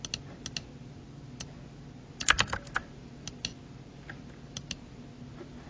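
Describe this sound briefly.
Typing on a computer keyboard.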